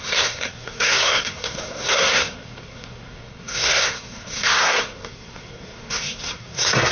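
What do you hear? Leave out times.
Phone book paper being sliced by the 14C28N steel drop-point blade of a Kershaw Lucha balisong: about ten short slicing strokes with pauses between them.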